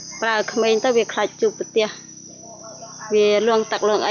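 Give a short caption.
A woman speaking in an interview, over a steady high-pitched chorus of insects.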